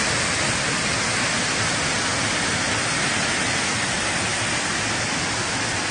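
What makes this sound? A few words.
waterfall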